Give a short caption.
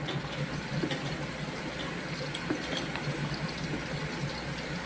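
A hand squeezing and kneading boiled horse gram in a plastic bowl of its cooking liquid: faint wet squelching and small splashes, with a few soft clicks.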